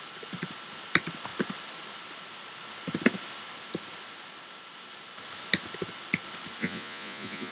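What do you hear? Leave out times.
Computer keyboard typing in irregular bursts of clicking keystrokes.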